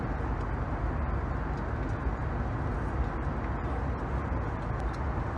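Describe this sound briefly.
Steady cabin noise of an Airbus A320neo airliner in cruise: the even, low drone of engines and airflow. Light, scattered clicks of cutlery against the plastic meal tray.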